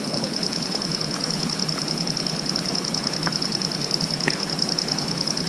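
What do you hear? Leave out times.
Insects trilling: a steady, high, rapid trill, with a few faint ticks.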